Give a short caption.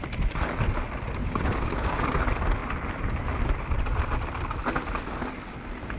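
Downhill mountain bike rolling fast down a rocky dirt trail: knobby tyres crunching over gravel and stones, with constant clatter and knocks from the bike over the bumps. Wind rumbles on the helmet-camera microphone underneath.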